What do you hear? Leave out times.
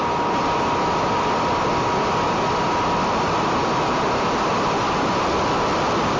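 Onboard sound of an electric Funjet delta-wing model in fast flight: a loud, steady rush of air over the camera with the brushless motor and pusher propeller whining at several steady pitches.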